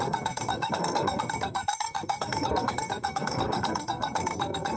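Bird-scaring windmill turning in the wind, its striker clanking rapidly against the tin cans on its frame, many ringing metallic strikes a second. A low rush of wind runs underneath.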